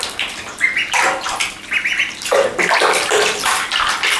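Indian runner ducklings splashing in shallow bathwater in a bathtub, with small irregular splashes and sloshes and a few louder splashes about a second in and around three seconds in.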